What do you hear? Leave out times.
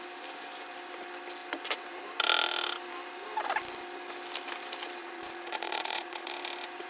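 A steady hum.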